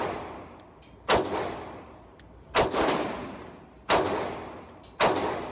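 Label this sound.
pistol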